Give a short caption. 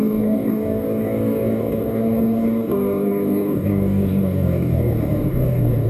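Race car engine heard from inside the cockpit, held at high revs.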